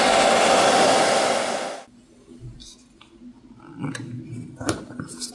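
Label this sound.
hair dryer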